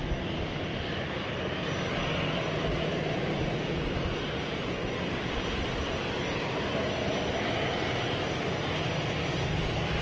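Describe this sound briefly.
Airbus A320-214's CFM56-5B turbofan engines running at low thrust as the airliner taxis: a steady rush of engine noise over a constant low hum.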